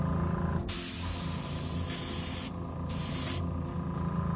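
Central Pneumatic airbrush hissing as it sprays leather dye onto cardboard in two bursts: a long one of about two seconds starting about a second in, then a short one of about half a second. A low steady hum runs underneath.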